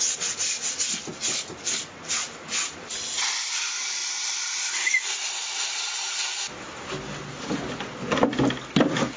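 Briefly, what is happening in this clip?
Cleaning a scrapped diesel engine's crankcase: repeated short scrubbing strokes on the grimy metal.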